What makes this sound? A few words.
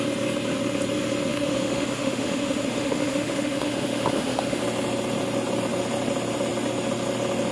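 hum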